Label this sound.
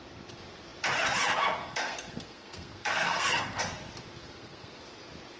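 diesel engine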